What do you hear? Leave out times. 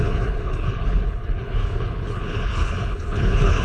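Strong wind buffeting the microphone of a helmet-mounted action camera, a loud unsteady rumble, with the hiss and scrape of skis running through snow.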